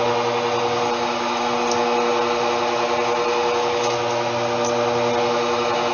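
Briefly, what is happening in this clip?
Steady hum of a Jontex JT-8500 industrial sewing machine's motor.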